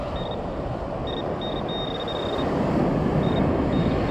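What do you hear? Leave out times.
Handheld metal-detecting pinpointer beeping on and off in short high-pitched pulses as it is pushed through a pile of dug beach sand to close in on a target, over a steady rushing noise.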